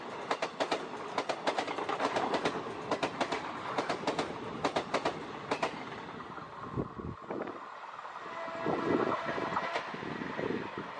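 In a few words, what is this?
train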